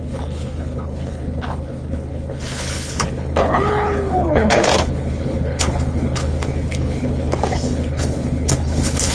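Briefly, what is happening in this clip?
Car engine idling steadily, heard from inside the cabin.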